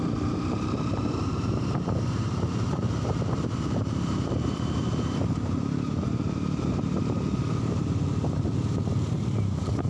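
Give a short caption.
Honda Verza 150's single-cylinder four-stroke engine running steadily while the motorcycle is ridden at street speed, under a constant low rumble of wind and road noise.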